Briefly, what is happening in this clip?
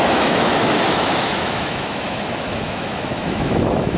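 Rough sea surf breaking on a beach, a steady wash of noise that swells and eases as the waves come in.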